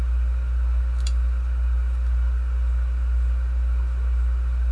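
Steady low hum, with one small sharp click about a second in as the figure's plastic arm piece is handled.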